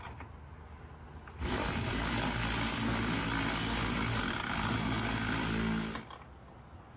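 Handheld power tool spinning nuts down onto the exhaust manifold brackets of a 3.6 Pentastar V6, running in one burst of about four and a half seconds that starts and stops suddenly.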